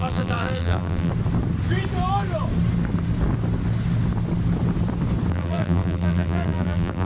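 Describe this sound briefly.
Patrol boat's engines running with a loud, steady low drone.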